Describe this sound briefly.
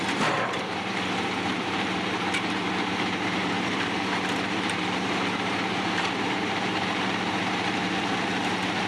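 Circular sawmill running: a steady machine hum from the saw and the log carriage on its rails.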